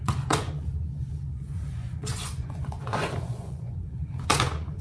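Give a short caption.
Handling noises from a headband wig being fitted on the head: a few brief rustles and light knocks over a steady low room hum.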